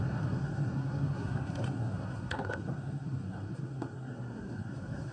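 A new Daihatsu oil filter being screwed on by hand, with one sharp click about halfway through, over a steady low hum.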